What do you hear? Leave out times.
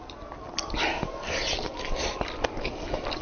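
Close-up eating sounds of a person eating rice by hand: chewing and lip smacks with many short, sharp clicks, and fingers working the rice on the plate.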